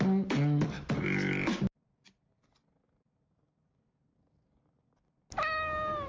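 A loud, rhythmic run of meows set to a beat for about two seconds, then near quiet. A single drawn-out cat meow follows near the end, and the rhythmic meowing starts up again just before the close.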